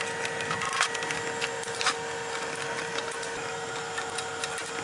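Hand pop rivet gun being squeezed to set pop rivets in a golf cart's plastic body: a run of clicks and crackling, with sharp snaps about one and two seconds in as rivet mandrels break off. A steady hum runs behind.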